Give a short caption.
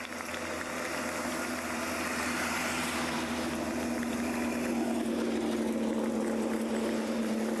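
Racing car engine revving hard.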